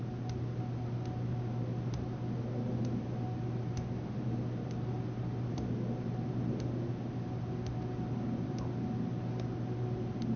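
Small neodymium magnet spheres clicking faintly together about once a second as the hands pinch and snap rows of balls into place, over a steady low hum.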